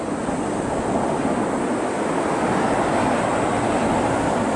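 Steady rushing noise of road traffic on an expressway below.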